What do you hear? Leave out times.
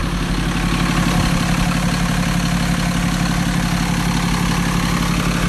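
Diesel engine of a 2009 Freightliner M2 106 truck idling steadily.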